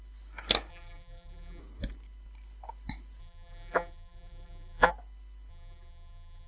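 Sharp knocks and clicks of a metal helping-hands soldering stand being handled and repositioned on a wooden table, five or so separate knocks with the loudest about half a second in, over a faint steady low hum.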